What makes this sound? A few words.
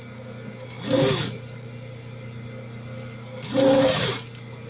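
sewing machine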